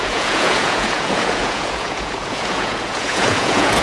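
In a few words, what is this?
stylus tap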